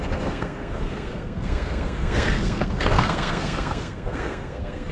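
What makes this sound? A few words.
skis on snow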